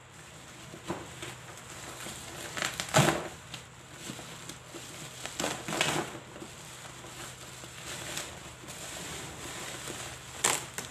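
Plastic shipping wrap crinkling and rustling as a parcel is pulled open by hand, with a few louder crackles along the way.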